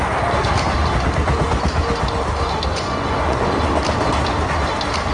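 A train running on the track, its wheels clattering over the rail joints, with a run of quick clacks about one and a half seconds in.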